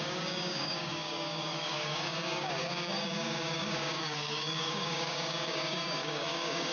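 DJI Phantom quadcopter's electric motors and propellers whirring as it comes down and hovers close by. The whine shifts up and down in pitch as the motors adjust, and grows gradually louder as the drone nears.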